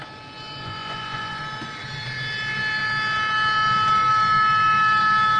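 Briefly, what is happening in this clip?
H0-scale model freight train, hauled by an NMJ EL14 electric locomotive, rolling along the layout's track.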